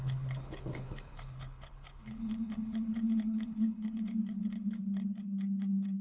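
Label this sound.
clock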